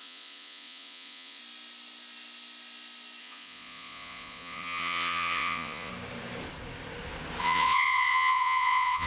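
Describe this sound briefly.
A bench buffer runs with a steady hum.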